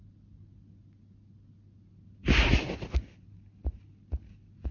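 Handling noise on a phone's microphone: a short rush of noise a couple of seconds in, then soft low thumps about twice a second over a faint steady hum.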